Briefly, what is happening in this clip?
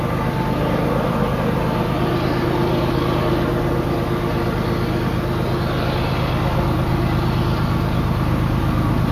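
Diesel locomotive engine, a GE ES44AC, approaching from a distance with a train; its low, steady drone grows steadily louder as it nears.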